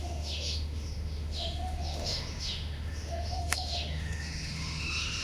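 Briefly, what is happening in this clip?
Small birds chirping and twittering throughout.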